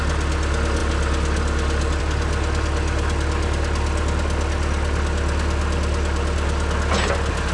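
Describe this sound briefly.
John Deere 310SE backhoe's diesel engine running steadily at low revs.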